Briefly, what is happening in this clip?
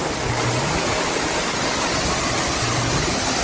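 Waterfall pouring down a rock face, a steady full rush of falling and splashing water.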